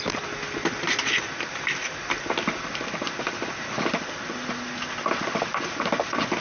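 Rubber grout float scraping across marble subway tile as grout is packed into the joints, with scattered light taps and scrapes. Louder, rapid squeaking of the float against the tile starts near the end.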